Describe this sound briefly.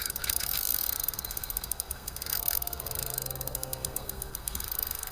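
Ice-fishing spinning reel clicking in short stretches as the line is worked against a heavy hooked lake trout, over a steady low rumble.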